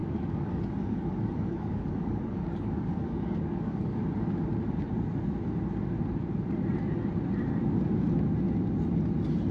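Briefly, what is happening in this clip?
Jet airliner's steady engine and airflow noise heard inside the cabin on final approach.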